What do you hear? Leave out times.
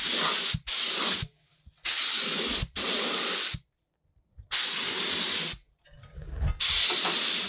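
Gravity-feed spray gun hissing in a long run of short bursts, each cut off sharply as the trigger is released, while 2K primer is sprayed onto a flashlight's sheet-metal body. There are a few brief pauses between passes.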